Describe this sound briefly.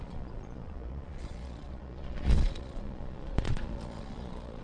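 Street traffic rumbling steadily.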